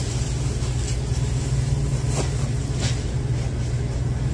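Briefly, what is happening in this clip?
Steady low machinery hum, with a few faint knocks and plastic-bag rustles as groceries are packed into plastic bags.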